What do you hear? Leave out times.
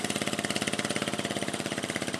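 A 1972 Sears Suburban SS15 garden tractor's engine running steadily under load while pulling a 920 lb water-filled steel lawn roller.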